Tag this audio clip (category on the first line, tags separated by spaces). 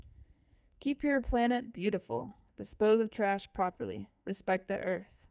Speech > Solo speech
EarthCare DontLitter PublicService PSA ProtectNature EcoFriendly KeepItClean